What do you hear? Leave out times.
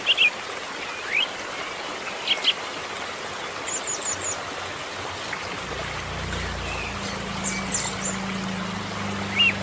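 Young canary chick chirping in several short, quick trains of high peeps, the begging calls of a chick waiting to be hand-fed, over a steady hiss.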